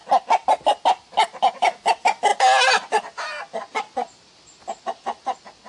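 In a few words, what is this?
chicken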